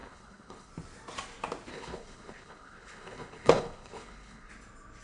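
Cardboard trading-card box handled and a clear plastic card case lifted out of it: light rustles and small taps, with one sharper click about two-thirds of the way through.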